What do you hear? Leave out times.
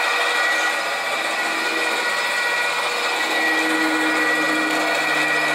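Sieg SC4 metal lathe running steadily with a high, even whine while a 3/16-inch stainless steel rod is turned down in light cuts.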